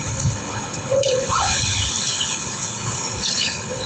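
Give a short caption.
Hand tools clicking against a bonsai tree's branches and wire during shaping.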